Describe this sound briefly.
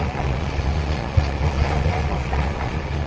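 A passenger train running past on steel rails.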